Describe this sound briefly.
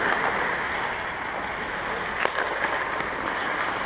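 Ice hockey skates scraping and carving the ice in a steady hiss, with a few sharp clacks of sticks on pucks.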